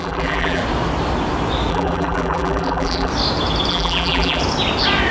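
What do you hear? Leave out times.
Outdoor ambience with birds calling: several short bursts of harsh, repeated calls and some higher chirps.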